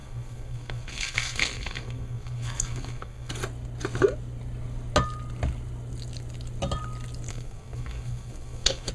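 Rinse water sloshed and poured from the seasoning grinder's jar into a mixing bowl of flour and ground split-pea mix, with scattered clinks and taps of the jar. A steady low hum runs underneath.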